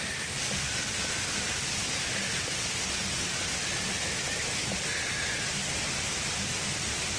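Ice storm sleet and freezing rain pattering steadily on the greenhouse's plastic covering, heard from inside as a continuous even hiss.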